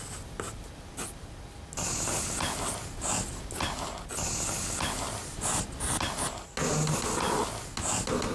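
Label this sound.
pencil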